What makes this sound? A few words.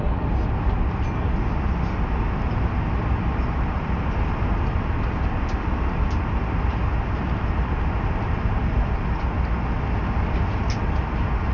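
airplane cabin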